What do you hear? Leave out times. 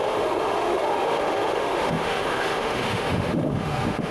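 Freight train of empty stake flat wagons rolling past close by: a steady rumble and rattle of wheels on rail with faint high squealing tones.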